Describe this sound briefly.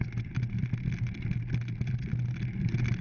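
Mountain bike ridden fast over a forest dirt trail, heard through a GoPro's housing: a continuous loud rumble of tyres and wind, with frequent small rattles and knocks as the bike goes over bumps.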